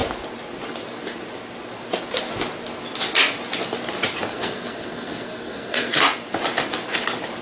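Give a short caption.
Cardboard box of an LED aquarium light being opened and unpacked: cardboard and packaging rubbing, sliding and rustling, with scattered knocks.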